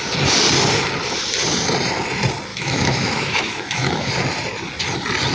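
Goat being milked by hand: jets of milk squirting into a steel pot of frothy milk, a rhythmic hiss with each squeeze of the alternating teats.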